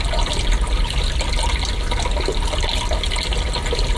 audresseles, meeresufer bei ebbe, wasserrückfluss
morgens am meeresufer bei ebbe, wasserrückfluss in der steinigen ebbelandschaft
fieldrecordings international:
social ambiences, topographic fieldrecordings